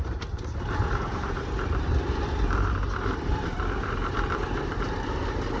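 JCB 3DX backhoe loader's diesel engine running steadily as the machine drives over rough field ground, growing louder about half a second in.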